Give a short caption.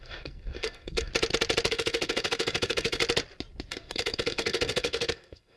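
Paintball marker firing: a couple of single pops.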